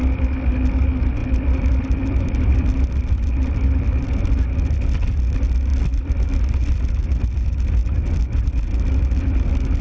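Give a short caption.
Steady wind rumble on the microphone over a constant motor drone from a vehicle moving at an even speed along a road. A faint higher whine sits above the low hum.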